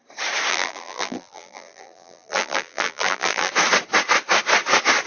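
A plastic bag rustling, with a short crinkle early on and then rapid rhythmic shaking, about five shakes a second, from about halfway in. The sound is chicken thighs being shaken in a bag of seasoned flour to coat them.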